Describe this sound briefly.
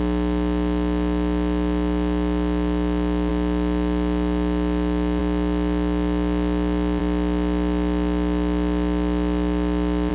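Steady electrical mains hum, a low buzz that never changes, with no other sound over it.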